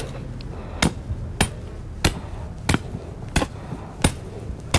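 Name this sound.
hammer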